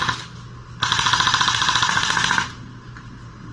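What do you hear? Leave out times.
Colt M4A1 CQBR electric airsoft gun firing on full auto: five short bursts of rapid clicks from the motor-driven gearbox cycling.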